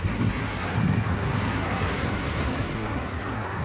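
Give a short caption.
Heavy tropical rain pouring steadily.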